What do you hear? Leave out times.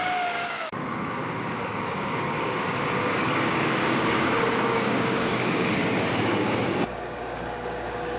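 Massey Ferguson farm tractor engines running across several clips joined by abrupt cuts.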